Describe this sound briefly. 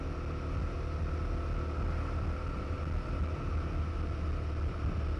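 Motorcycle engine running at a steady cruise with heavy wind rumble on the microphone and road noise.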